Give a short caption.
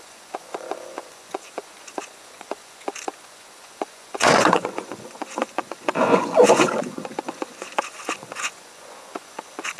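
Underwater, a constant crackle of scattered clicks.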